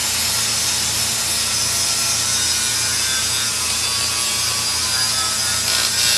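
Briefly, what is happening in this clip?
A small electric power tool running steadily with a motor whine and a hiss.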